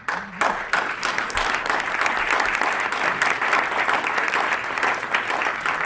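Audience applauding: a dense patter of many hands clapping that starts suddenly and keeps on steadily.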